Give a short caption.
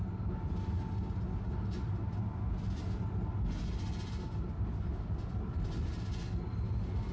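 Tram running on the rails: a steady heavy rumble broken by irregular sharp clacks.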